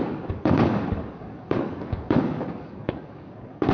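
Aerial firework shells bursting in the sky: about eight sharp bangs at irregular intervals, with a close pair near the end, each trailing off in echo.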